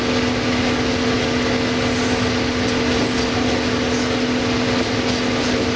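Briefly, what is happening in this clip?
CFR class 060-DA (LDE2100) diesel-electric locomotive heard from its cab while under way. Its Sulzer 12LDA28 diesel engine runs steadily with a constant deep hum over the rolling noise of the train on the track.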